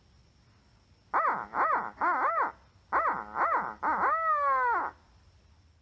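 Mouth-blown barred owl hooter, a wooden tube locator call, giving a series of hoots in the 'who cooks for you, who cooks for you-all' rhythm: four quick hoots, a pause, two more, and a last long hoot that falls away. It is an owl locator call meant to make a turkey gobble back.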